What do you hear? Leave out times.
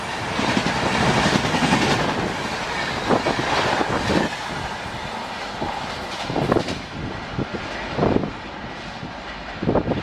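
An electric locomotive's horn blows one long steady note as the express approaches at full speed.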